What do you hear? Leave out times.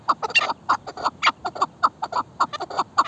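Chukar partridges calling.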